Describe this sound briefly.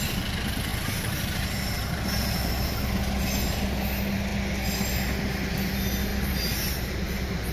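A CC201 diesel-electric locomotive (GE U18C) pulls a passenger train out of a station, its diesel engine droning steadily.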